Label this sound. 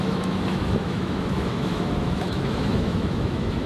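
outboard motor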